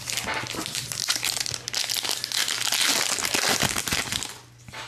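Plastic wrapper of a Donruss basketball card pack being torn open and crinkled in the hands: a dense crackling, loudest a couple of seconds in, that stops shortly before the end.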